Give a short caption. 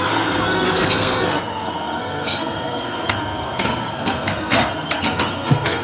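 Workshop machinery running steadily with a constant high whine, overlaid with scattered clicks and knocks.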